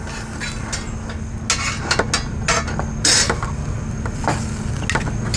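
Metal grill tongs clicking and clinking against a stainless-steel grill grate as a tri-tip is laid on and pushed into place: a scattered series of short, sharp clinks, the loudest about three seconds in.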